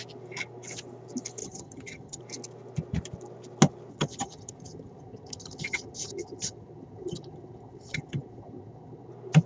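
Small clicks, scrapes and rustles of hands handling wires and the sheet-metal chassis of a Philco car radio during disassembly, with a sharp click about three and a half seconds in and another near the end. A faint steady hum runs underneath.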